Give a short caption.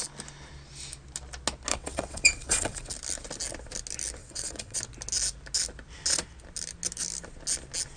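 Ratchet wrench clicking in quick runs as the bolts holding a plastic engine splash shield under the car are undone.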